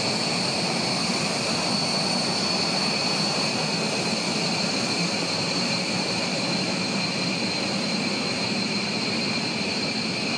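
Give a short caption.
B-1B Lancer's General Electric F101 turbofan engines running on the ground: a steady rushing jet noise with a high, even two-toned whine on top.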